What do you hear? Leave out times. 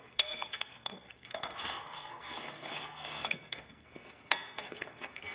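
Chopsticks clicking and scraping against a ceramic bowl as rice is stirred and shovelled up, with chewing between.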